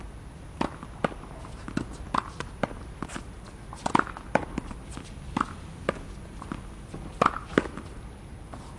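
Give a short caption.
Tennis ball being hit against a practice wall: a run of sharp, irregular knocks from racket strikes.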